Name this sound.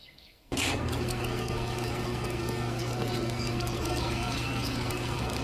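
concrete mixer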